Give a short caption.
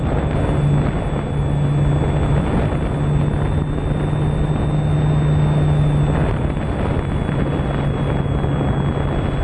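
Onboard sound of a Great Planes Electrifly Cub electric RC model plane in flight: heavy wind rush on the camera's microphone over a steady low propeller hum and a thin high motor whine that wavers slightly in pitch.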